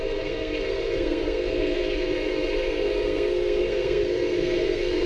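Nickel Plate Road 765's chime steam whistle opens with a brief rise in pitch and holds one long, steady blast of several notes at once, over the noise of the moving train.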